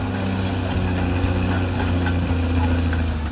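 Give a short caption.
Caterpillar D6R XL bulldozer's diesel engine working under load, its pitch rising and falling as the load comes and goes, with intermittent high squeaks over the top.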